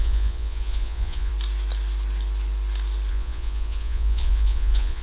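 Steady low electrical hum on the recording, with a few faint computer mouse clicks.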